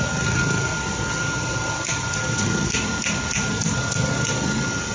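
Cat chewing dry food: a run of about nine short, sharp crunches, about three a second, starting about two seconds in and stopping near the end.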